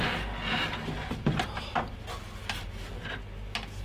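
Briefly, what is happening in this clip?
Handling noise from a heavy benchtop logic analyzer being shifted on a table: scattered knocks and clicks with rubbing from its fabric cover as it is moved and turned round.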